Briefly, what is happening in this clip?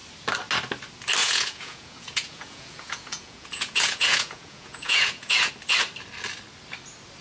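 Milwaukee FUEL cordless power tool run in several short bursts, driving a bolt at the pitbike's rear wheel.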